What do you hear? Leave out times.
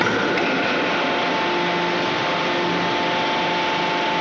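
Steady industrial din of a hydraulic forging line.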